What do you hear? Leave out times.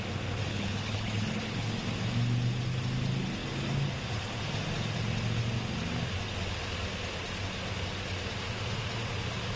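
A vehicle engine idling with a steady low hum.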